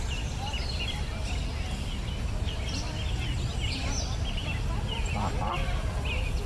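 Birds calling outdoors: many short high chirps throughout, and one louder, lower call about five seconds in.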